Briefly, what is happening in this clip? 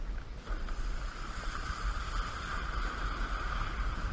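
Kiteboard planing across choppy water: water rushing under the board.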